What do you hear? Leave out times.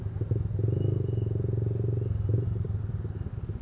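Small automatic scooter's engine running steadily as it rides slowly through traffic, a constant drone broken by many short irregular thumps.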